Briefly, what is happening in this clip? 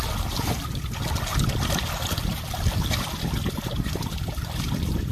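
Muddy water sloshing and splashing as a man scoops mud by hand from around a bogged tractor's wheel and wades through it, over a steady low rumble.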